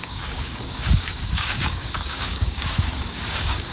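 Footsteps on grass and a few dull handling bumps on a handheld phone while walking, the loudest thud about a second in.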